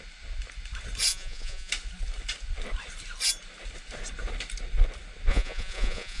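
Wind rumbling on the microphone, with a scatter of sharp cracks; the two loudest come about a second in and about three seconds in. The rumble cuts off abruptly near the end.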